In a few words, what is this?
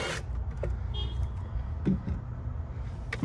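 cordless ratchet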